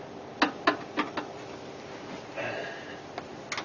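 Sharp metallic clicks and taps of a flathead screwdriver working the screws on a garbage disposal's drain-pipe fitting: four quick clicks in the first second and a half, a short scrape a little after the middle, then two more clicks.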